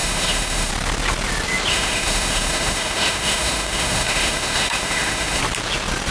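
Two sharp plastic clicks about a second apart, near the end, as the clips on a car's dashboard display unit are unsnapped by hand. Birds chirp faintly throughout.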